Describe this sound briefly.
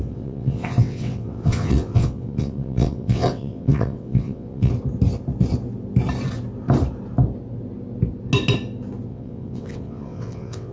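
A hand mixing flour and bread dough in a glazed ceramic bowl.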